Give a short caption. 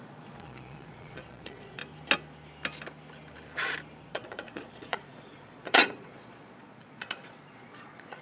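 Sharp metallic clicks and clinks of nuts, washers and a socket being handled.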